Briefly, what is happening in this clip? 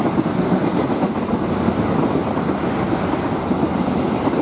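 Steady, loud rumble of road traffic crossing the flyover, mixed with a passenger train running along the rails below, with no single sound standing out.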